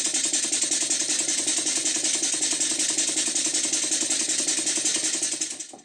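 Model Mary beam engine running fast with a rapid, even beat of exhaust strokes and a clunk in the mechanism. The clunk was traced to a loose crank pin and a missing cotter pin in the Watts parallel motion. The running fades out near the end.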